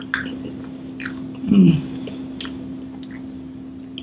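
Close-miked chewing and wet mouth clicks of someone eating spoonfuls of banana pudding. A short hum falling in pitch comes about two seconds in.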